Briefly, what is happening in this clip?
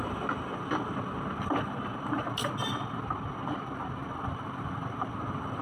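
Hard plastic clicks, knocks and rattles as a plastic ride-on swing car is handled, turned over and its wheel parts fitted, scattered irregularly over a steady background noise.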